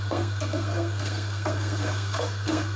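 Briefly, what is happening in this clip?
Wooden spoon tapping and scraping against the pot as semolina is stirred, roasting in butter for semolina helva.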